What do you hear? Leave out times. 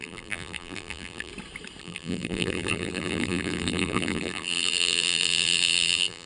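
A scuba diver breathing through an open-circuit regulator underwater.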